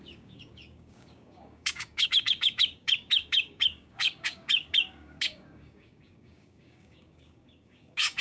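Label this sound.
bulbul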